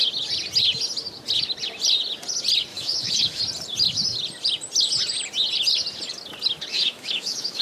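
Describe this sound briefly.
Small songbirds chirping.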